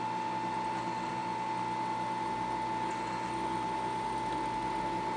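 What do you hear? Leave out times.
Vertical milling machine spindle running with a steady high whine while a long drill bit is fed slowly through a metal bar, cutting a hole.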